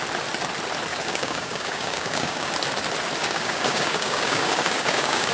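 Steady rain, an even hiss with faint scattered drips, heard from inside a thatched hut.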